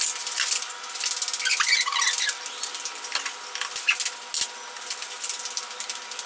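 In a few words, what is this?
rotary tool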